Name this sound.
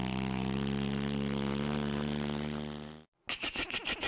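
garbage truck, helicopter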